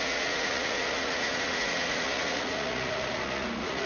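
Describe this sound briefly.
Pontiac GTO race car's V8 engine heard from inside the cockpit, running hard at high revs; the pitch climbs and drops sharply with each gear change, dipping and climbing back as the car brakes and downshifts for corners.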